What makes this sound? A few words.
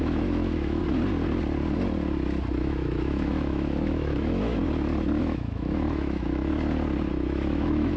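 dirt bike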